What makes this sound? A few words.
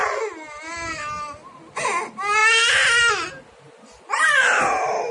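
toddler crying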